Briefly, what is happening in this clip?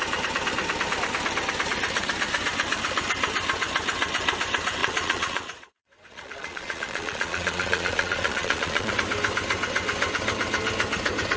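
Auto-rickshaw engine running with a fast, even knocking beat.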